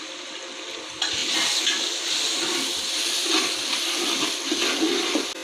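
Mutton masala sizzling in a large aluminium cooking pot, a steady hiss that starts suddenly about half a second in, as chopped coriander and mint go into it.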